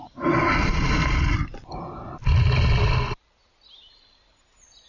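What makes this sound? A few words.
tiger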